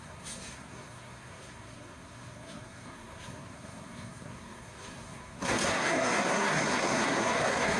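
1924 Model T Ford's four-cylinder flathead engine idling steadily, freshly retimed and with a muffler fitted. About five and a half seconds in it is revved, much louder for about three seconds, then drops back to idle.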